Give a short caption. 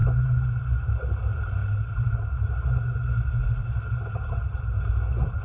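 Wind buffeting the microphone and water rushing along the hulls of a Farrier Tramp folding trimaran under sail in choppy open water, with a few brief slaps of waves against the hulls.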